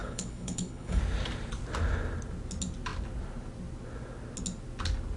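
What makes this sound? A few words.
computer mouse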